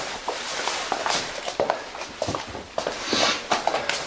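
Footsteps with small knocks and rustles as someone comes in through a door in a small room; a short breathy sound comes a little after three seconds.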